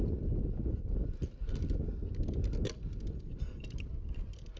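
Metal hardware and rope clinking and jangling as a lineman hauls a wooden crossarm up by handline. Scattered sharp clicks, bunched around the middle, sit over a constant low rumble.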